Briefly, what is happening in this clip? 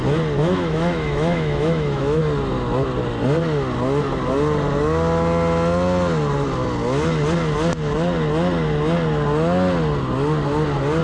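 Snowmobile engine working through deep powder snow.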